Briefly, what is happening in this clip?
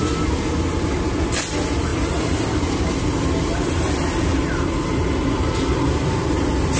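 Automated flatbread dough sheeting machine running: rollers and conveyors give a steady mechanical drone.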